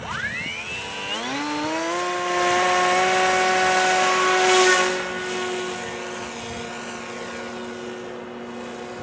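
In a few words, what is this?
RC airplane motor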